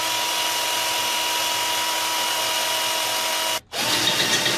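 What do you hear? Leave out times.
A 12 V BR Motors cordless drill/driver runs under load, driving an 8 mm high-speed-steel bit into a steel tube.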